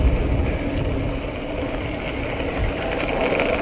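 Mountain bike rolling downhill on an asphalt path: steady tyre rumble mixed with wind noise on a helmet-mounted camera's microphone.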